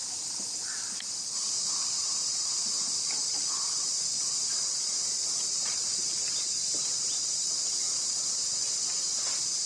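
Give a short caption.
Steady, high-pitched drone of an insect chorus.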